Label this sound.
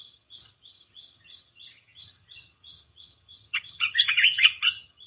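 bulbul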